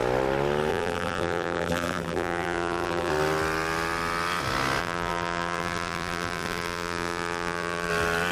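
Honda CRF250L's single-cylinder four-stroke engine accelerating hard, rising in pitch and dropping back at each upshift, several times through the gears.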